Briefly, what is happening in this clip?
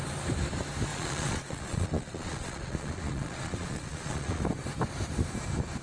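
Wind rushing over the microphone on a moving vessel at sea, with a low engine rumble and irregular low buffeting thumps.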